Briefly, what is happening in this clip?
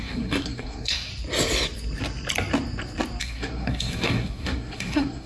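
Close-up chewing and crunching of papaya salad.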